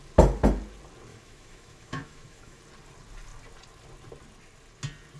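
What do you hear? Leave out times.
A spoon stirring hot salted water in a steel pot on the stove, over a faint steady hiss from the hot liquid.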